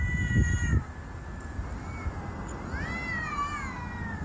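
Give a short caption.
Domestic cats yowling at each other in a hostile standoff.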